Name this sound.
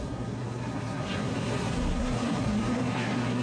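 traffic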